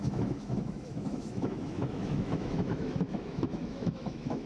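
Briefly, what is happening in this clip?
Steam train hauled by GWR large pannier tank no. 9466 working past with a steady rhythmic exhaust beat.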